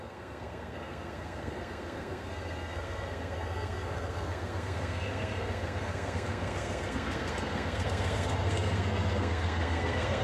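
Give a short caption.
Amtrak passenger train reversing slowly past at close range.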